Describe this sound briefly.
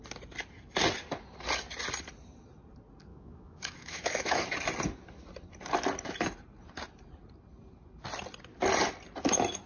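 Clear plastic blister packs of HeliCoil thread-repair kits crinkling and clacking against one another as a hand sorts through them in a toolbox drawer, in irregular bursts with short pauses.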